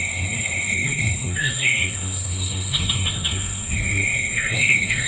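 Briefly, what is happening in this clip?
Outdoor ambience of insects and birds.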